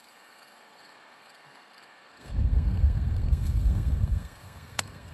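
Crickets chirping in a steady, evenly pulsed rhythm, faint. About two and a half seconds in a low rumble comes in for about two seconds, and near the end there are two sharp clicks a second apart.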